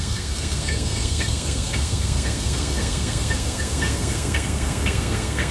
Fishing Boat with surfing boy and mum, Lamma Island